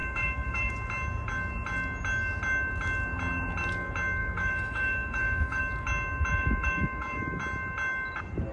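Railroad grade-crossing bell ringing rapidly, about two and a half strikes a second, over the low rumble of a train. The bell stops shortly before the end.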